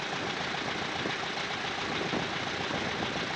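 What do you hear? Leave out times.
A tractor's diesel engine running steadily close by.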